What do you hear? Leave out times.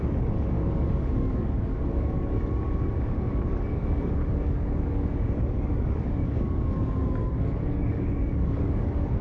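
Fountain 42 Lightning powerboat's engines running at speed across choppy water: a steady, loud drone whose pitch dips and rises slightly a few times, over a dense rush of wind and water.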